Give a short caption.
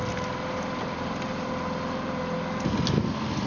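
Suzuki tiller outboard motor running steadily at cruising speed, pushing an aluminium boat along, with a steady engine hum.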